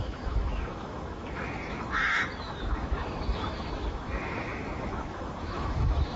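A flock of corvids calling as it flies overhead: scattered short caws, with one louder call about two seconds in.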